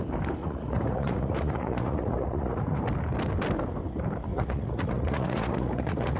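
Heavy wind buffeting the microphone of a moving motorcycle, with frequent crackling gusts, over a steady low rumble of the bike and its tyres on the road.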